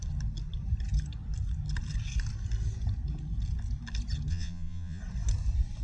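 Wind buffeting the microphone as an uneven low rumble, with many small clicks and scrapes of a spoon and fingers picking food from a plate.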